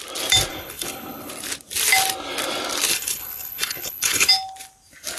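Metal spoon scraping and spreading thick condensed cream of chicken soup over chicken in a plastic-lined crock pot, with the liner crinkling. Two sharp clinks of the spoon, the second about four and a half seconds in and ringing briefly.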